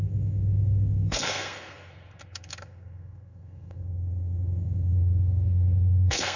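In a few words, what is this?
rifle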